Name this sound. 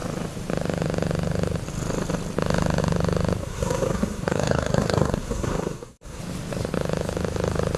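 cat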